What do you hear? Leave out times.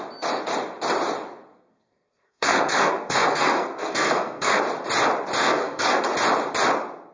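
Rapid pistol fire echoing off the concrete walls of an enclosed range while a shooter works a timed course of fire.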